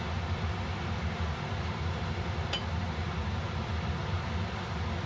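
Steady whir of a kitchen fan running with a constant low hum, and a single light click about two and a half seconds in.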